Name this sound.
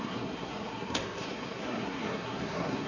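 briquetting press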